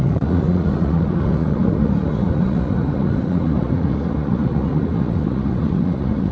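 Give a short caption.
Electric rack-railway train of the Gornergrat Railway running, heard from inside the carriage: a steady hum of motors and wheels with a few low tones.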